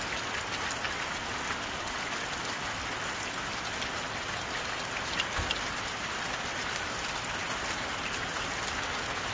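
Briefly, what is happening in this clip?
Steady rain falling on a road, an even hiss with a few sharp drip ticks scattered through it.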